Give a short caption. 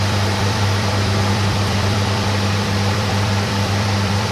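A steady low electrical hum with a few higher overtones.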